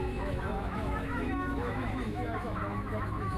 Xinzhuang Rd., Xinzhuang Dist., New Taipei City - SoundWalk
Xinzhuang District, New Taipei City, Taiwan, 1 November 2012, ~21:00